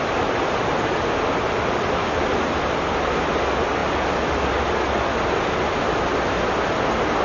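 Steady rush of moving water, an even hiss that never changes in level.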